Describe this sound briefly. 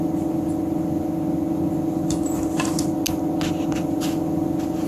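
Scattered light clicks and taps of brass pipe fittings and a plastic air blow gun being picked up and handled, over a steady low hum.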